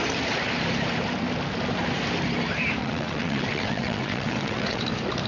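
Small waves washing against granite jetty boulders, with wind on the microphone and a faint low steady drone underneath.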